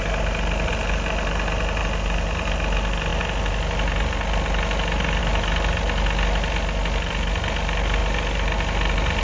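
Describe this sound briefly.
A steady, unchanging low mechanical hum with several constant pitched tones under a hiss.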